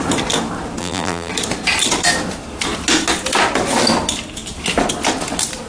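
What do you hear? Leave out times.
Irregular clicks, rattles and scrapes of a wiring harness in plastic split loom, with its plug connectors, being handled and pushed up through a golf cart's front trap door.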